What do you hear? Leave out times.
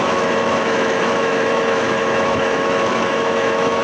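1992 Johnson 60 hp two-stroke outboard running with a heavily loaded boat under way.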